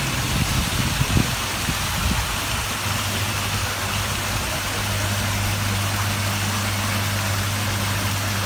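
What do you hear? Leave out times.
Rockery waterfall splashing steadily into a garden pond, a constant rushing hiss of falling water, with a steady low hum underneath.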